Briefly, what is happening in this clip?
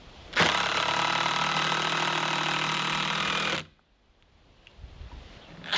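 Ridgid 18V cordless impact driver driving long screws into two-by lumber: a few quick trigger bursts to start the screw.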